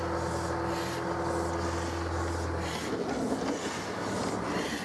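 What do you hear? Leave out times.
Tr-class diesel shunting locomotive running with a steady engine drone as it moves slowly past, hauling a steam crane wagon.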